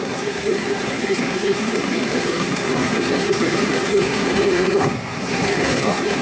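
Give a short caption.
Bowling machine's spinning wheels running with a steady hum.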